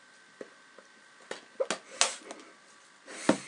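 A plastic DVD case clicking and knocking as it is handled, a handful of separate sharp clicks, then two short bursts of rustling noise near the end.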